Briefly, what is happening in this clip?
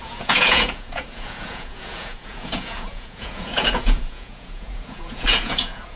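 Handling noise: a few short knocks and rustles.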